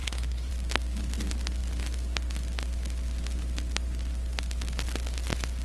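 Vinyl LP surface noise in the silent groove between two songs: scattered clicks and pops over a faint hiss and a steady low hum.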